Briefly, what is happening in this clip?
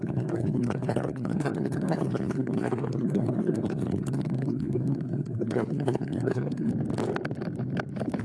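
Wind buffeting the microphone of a camera riding on a moving mountain bike, a steady low rumble, with scattered clicks and rattles as the bike runs over a rough dirt trail.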